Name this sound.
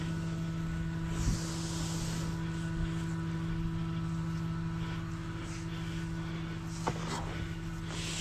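vacuum truck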